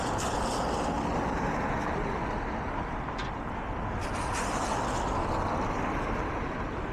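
Road traffic going past on a seafront road, a steady rush of engine and tyre noise that grows louder twice, about half a second in and again around four and a half to five and a half seconds in, as vehicles pass.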